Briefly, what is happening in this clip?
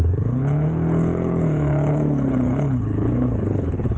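Dual-sport motorcycle engines revving up and down in repeated bursts of throttle while climbing a steep rocky trail, with loose rock clattering and scraping under the tyres.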